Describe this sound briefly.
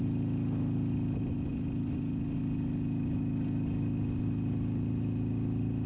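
Harley-Davidson Iron 883's air-cooled 883 cc V-twin running steadily at cruise.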